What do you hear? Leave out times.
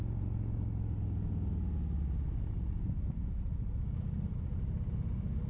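Harley-Davidson V-twin motorcycle engine, heard from on board, its revs repeatedly rising and falling as the rider accelerates and backs off through bends.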